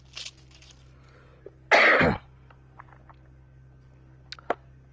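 A single short cough about two seconds in, from a man with a head cold. Brief plastic-film rustling at the start and two sharp clicks near the end as the plastic tool case is handled.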